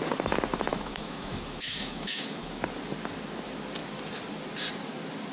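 Small clicks and taps, then a few short hissing bursts, twice close together about one and a half seconds in and once more near the end.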